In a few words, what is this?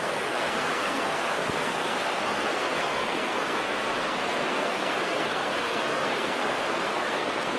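river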